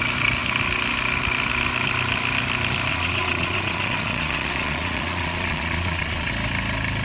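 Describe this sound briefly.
Excalibur light-sport aircraft's propeller engine running steadily at taxi power as it rolls along. It grows a little louder as it comes closer.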